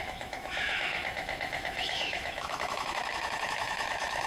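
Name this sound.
animal call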